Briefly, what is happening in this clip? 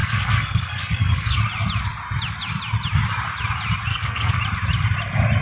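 Birds chirping faintly.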